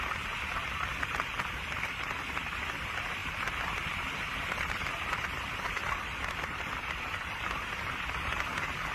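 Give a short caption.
Steady rushing noise inside a moving car, with faint crackles throughout.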